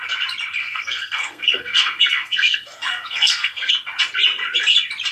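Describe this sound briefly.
Pet budgerigars chattering nonstop, a dense stream of short chirps and sharp squawks with only brief lulls.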